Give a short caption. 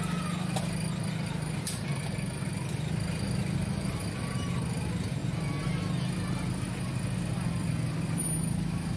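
A steady low engine hum, with children's voices chattering over it.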